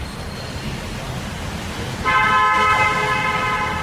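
A vehicle horn sounds once about two seconds in, held on one steady pitch for nearly two seconds, over a low steady rumble of street background.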